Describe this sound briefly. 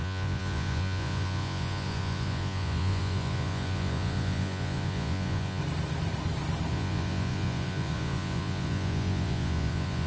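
A 1969 Ford F100's V8 engine idling steadily after a cold start.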